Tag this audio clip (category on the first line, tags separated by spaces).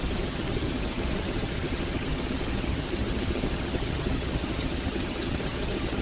Soundscapes > Nature
weather-data nature phenological-recording natural-soundscape Dendrophone modified-soundscape alice-holt-forest sound-installation raspberry-pi field-recording artistic-intervention soundscape data-to-sound